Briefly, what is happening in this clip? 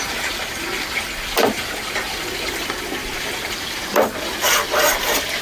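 Small birds chirping over a faint steady rush of water. Later come a few sharp knocks.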